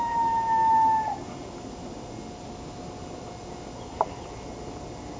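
An animal's long call: one loud held note lasting about a second and a half, falling off at the end. A single sharp click follows a few seconds later.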